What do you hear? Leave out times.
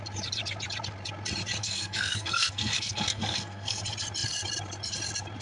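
A wood lathe runs with a steady low hum while a hand-held steel turning tool cuts and scrapes a spinning wood blank, giving a continuous rasping scrape broken by irregular light clicks and ticks.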